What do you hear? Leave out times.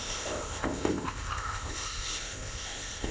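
Wind buffeting the microphone on a small boat at sea over a steady low rumble, broken by a few short muffled knocks or bumps.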